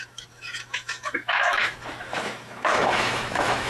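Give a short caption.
Small handling sounds: light clicks and knocks of objects being moved.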